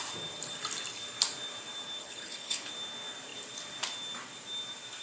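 Gold pan of paydirt being worked in a tub of muddy water: faint water movement and dripping, with a few light, sharp clicks about a second apart. A faint steady high-pitched tone runs underneath.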